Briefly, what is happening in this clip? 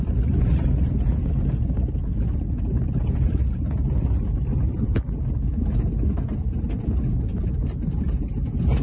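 Heavy low rumble of a vehicle driving a rough gravel forest road, with wind buffeting the camera microphone and a couple of sharp knocks.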